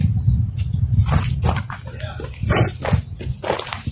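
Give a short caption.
Scattered short rustles and clicks of a halter and strap vest being fastened on a goat, with the goat shifting about, over a low rumble.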